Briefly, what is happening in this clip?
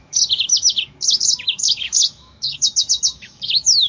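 Yellow-fronted canary singing vigorously: phrases of fast, high twittering notes mixed with downward-sliding whistles.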